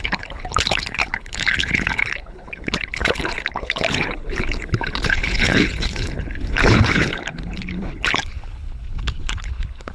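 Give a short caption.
Water sloshing and splashing around a GoPro in its waterproof case as it moves through shallow water, with sharp knocks against the case.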